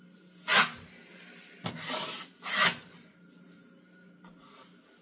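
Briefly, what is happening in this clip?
Metal taping knife scraping joint compound across drywall in short, irregular strokes, about a dozen in all, filling small pellet holes.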